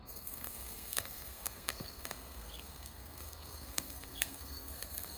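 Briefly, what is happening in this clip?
Shoulder bacon sizzling in a frying pan over a small wood fire: a steady hiss with sharp pops now and then. Birds chirp faintly in the background.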